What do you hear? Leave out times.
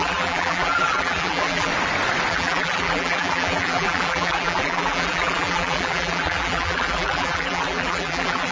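Concert hall audience applauding steadily after a performance.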